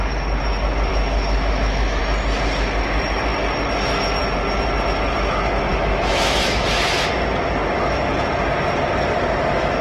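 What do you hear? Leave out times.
BNSF EMD SD70ACe diesel locomotive leading a freight train, running as it approaches, with engine and rail noise that slowly grows louder.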